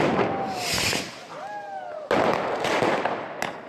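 Fireworks going off at close range: a ground fountain hissing as it sprays sparks. From a little over two seconds in comes a dense run of sharp cracks and pops as more fireworks are set off.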